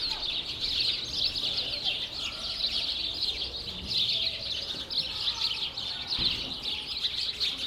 Berlin, Kastanienallee, bird wall - berlin, kastanienallee 86, bird wall
On the street at the entrance of an occupied house. The sound of birds that are nested at the green fassade of the building.
In the background the street traffic noise.
soundmap d - social ambiences and topographic field recordings